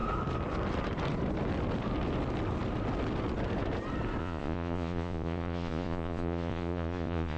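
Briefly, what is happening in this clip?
Wind blasting the onboard camera microphone over the rumble of the Iron Gwazi coaster train running at speed on its Rocky Mountain Construction steel track. Riders scream several times along the way.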